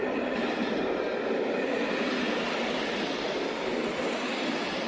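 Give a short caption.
Electric-locomotive-hauled passenger train approaching and passing close by.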